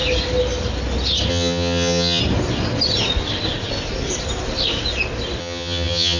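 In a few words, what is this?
birds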